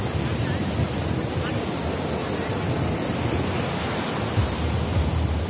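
Sea surf: small waves breaking and washing over a sandy shore in a steady rush, with wind rumbling on the microphone.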